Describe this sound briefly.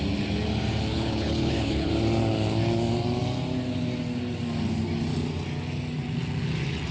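Several racing trucks' engines running at speed together, their pitch rising and falling as they rev and pass, with no let-up.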